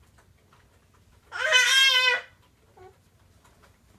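A baby's loud squealing vocalization, about a second long, pitched high with a wavering tone, about halfway through, followed by a brief faint coo.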